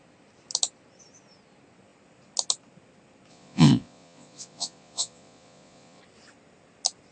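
Small sharp clicks, many in quick pairs, scattered through the quiet, with one duller, louder thump about three and a half seconds in.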